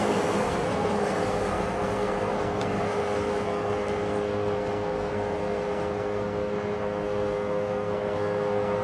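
EMD GP38-3 diesel-electric locomotive running steadily as it moves slowly with a string of freight cars, with a constant droning hum and a few held tones.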